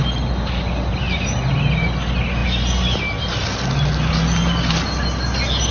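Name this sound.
woodpecker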